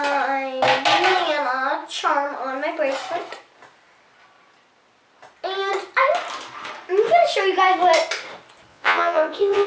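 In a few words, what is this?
child voice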